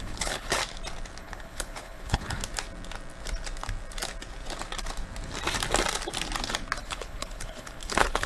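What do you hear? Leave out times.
The crinkly wrapper of a football trading-card pack being torn open and crumpled by hand. It comes in several bouts of tearing and crinkling, with small clicks in between.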